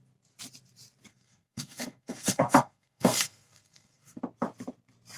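Irregular rustling and light knocks of pastry being handled: parchment paper crinkling and a wooden rolling pin moving and tapping on the work surface. The sounds come thick and fast from about one and a half seconds in.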